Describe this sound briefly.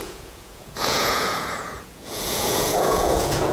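Sheet metal being bent on a hand-operated bending brake: a few bursts of scraping, rushing noise as the sheet slides and flexes.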